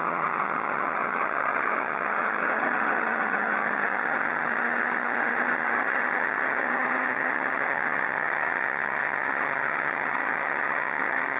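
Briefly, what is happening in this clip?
Volvo S40 2.5T's turbocharged five-cylinder engine running under load on a chassis dynamometer, breathing through a 3-inch OBX racing exhaust, with a whine that climbs slowly and steadily in pitch throughout, as in a long dyno pull. A steady rush of air sits underneath.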